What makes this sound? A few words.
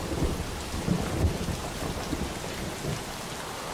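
thunderstorm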